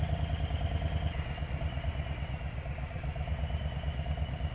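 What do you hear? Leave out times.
Harley-Davidson Road Glide's V-twin engine running steadily at low revs in slow traffic, with an even low pulse and no revving.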